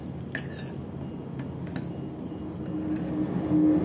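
Light clinks of china as a grilled green chili is dipped into a ceramic bowl of tomato dip with a metal spoon in it: three sharp ones in the first two seconds. A low steady hum grows louder near the end.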